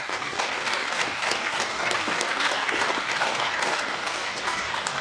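Audience applauding, with many hands clapping at a steady level.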